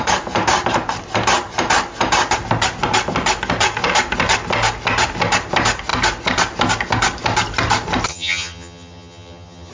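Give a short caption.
Radish being sliced on a mandoline slicer.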